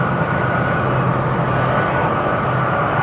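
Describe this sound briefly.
Boeing C-17A Globemaster III's four Pratt & Whitney F117-PW-100 turbofans idling while the aircraft holds short of the runway: a steady jet whine over a low hum.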